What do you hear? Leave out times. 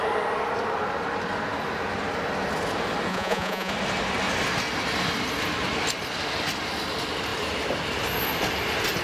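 A CFR class 060-EA1 electric locomotive hauling a passenger train passes close by with a steady hum made of several held tones. After the locomotive has gone by, the passenger coaches roll past, their wheels clicking repeatedly over the rail joints.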